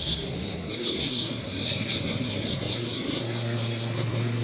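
An engine or motor running steadily with a rattle over it, its hum growing stronger about three seconds in.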